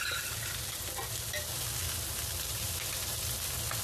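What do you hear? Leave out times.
Minced meat, chopped onion and garlic sizzling in a hot frying pan as a little oil is added.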